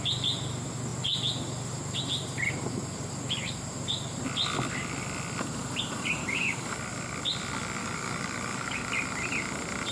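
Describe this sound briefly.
Red-whiskered bulbuls calling: short, quick chirps that dip in pitch, coming singly and in quick clusters throughout.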